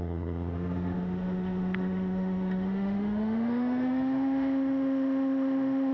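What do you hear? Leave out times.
Model trainer airplane's motor and propeller, heard from a camera on the plane.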